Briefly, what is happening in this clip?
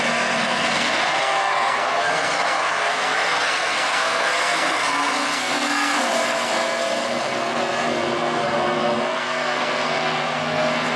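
Stock Eliminator drag race car engines running hard at full throttle. The pitch climbs, drops suddenly and climbs again several times, as cars accelerate and shift through the gears.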